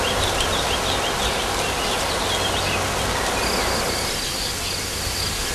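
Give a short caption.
Summer countryside ambience.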